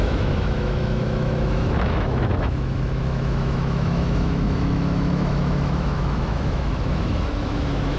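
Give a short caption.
Kawasaki Z650's parallel-twin engine running steadily under way, with wind rushing over the microphone.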